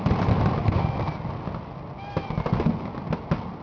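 Aerial fireworks bursting in quick succession: a loud, dense stream of overlapping bangs and crackling pops from glittering shells.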